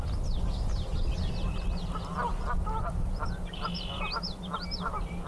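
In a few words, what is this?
waterfowl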